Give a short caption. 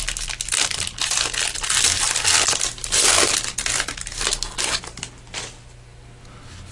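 The foil wrapper of a 2024 Bowman baseball jumbo pack being torn open and crinkled by hand.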